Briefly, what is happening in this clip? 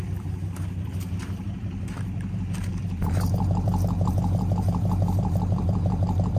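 1957 Ford Fairlane 500's 292 Y-block V8 idling steadily, heard at the tailpipe, with the engine still cold.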